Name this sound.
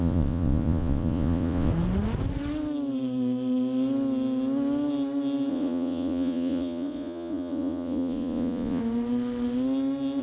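quadcopter drone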